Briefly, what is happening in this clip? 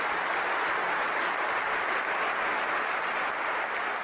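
A large audience clapping steadily.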